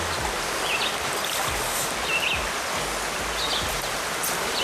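Creek water running steadily, with a few short bird chirps at intervals over it.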